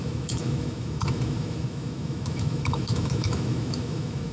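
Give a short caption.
Computer keyboard typing, faint, in several short bursts of key clicks with pauses between them.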